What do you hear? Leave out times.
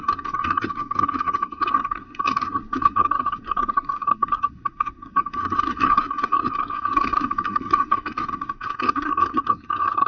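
Bicycle and handheld camera rattling and clicking as the bike rides over a rough road, with a steady high whine underneath.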